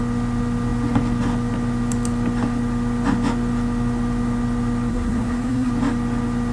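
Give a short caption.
Steady electrical hum with several fixed tones, and a few faint scattered clicks.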